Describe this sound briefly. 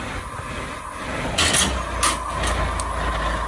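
Delivery lorry's engine running steadily as its crane lifts the container.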